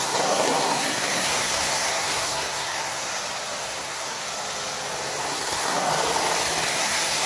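Hornby OO-gauge Class 91 model train running on its track: electric motor hum and wheels rattling over the rails. It swells louder as the train passes close by, about a second in and again around six seconds in.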